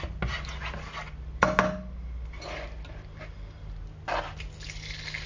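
A plastic spatula knocking and scraping around a nonstick frying pan of hot oil, with one sharp knock about two seconds in. Near the end, sliced ox cheek beef slides off a plastic chopping board into the hot oil and starts to sizzle.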